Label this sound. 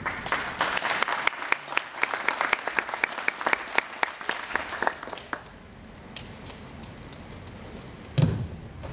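applause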